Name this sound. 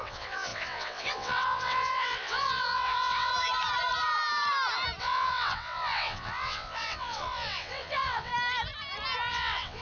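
shouting voices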